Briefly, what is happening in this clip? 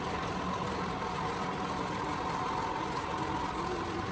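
Steady hum of machine-shop machinery running.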